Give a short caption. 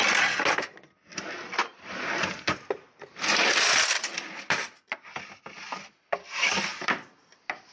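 Kitchen drawers and cupboard doors being opened and shut by hand, with the contents clattering.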